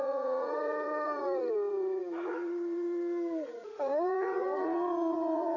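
Wolves howling in chorus: several long, overlapping howls at different pitches, sliding slowly down. The chorus dips about three and a half seconds in, then a fresh round of howls starts.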